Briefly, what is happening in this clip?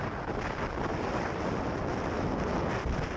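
Strong wind buffeting the microphone, with rough water washing and splashing over the bow of a sea kayak.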